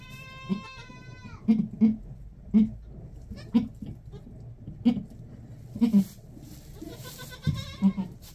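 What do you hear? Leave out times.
A doe goat talking to her newborn twin kids in a run of short, low grunts, with a few longer, higher-pitched bleats.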